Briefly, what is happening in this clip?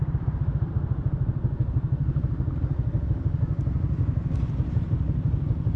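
Motorcycle engine running steadily, with a fast, even low pulse of exhaust beats.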